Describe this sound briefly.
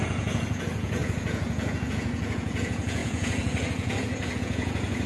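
An engine running steadily with a continuous low hum.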